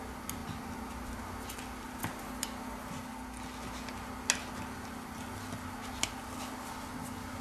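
Steel tweezers and small phone parts tapping against a smartphone's metal middle frame: a handful of scattered, sharp little clicks, the loudest about four and a half seconds in. Under them runs a steady low hum, and all of it cuts off suddenly near the end.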